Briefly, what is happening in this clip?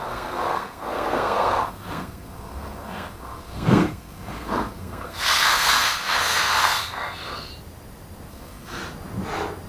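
Aerosol spray can hissing in several short bursts.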